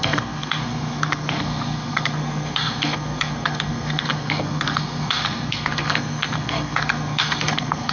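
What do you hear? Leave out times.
Irregular small clicks and taps of hard plastic as a plastic fuel pump assembly is handled and fitted, over a steady low hum.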